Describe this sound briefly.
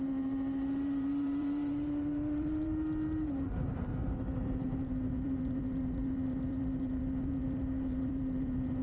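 Honda CBR650R inline-four engine pulling away.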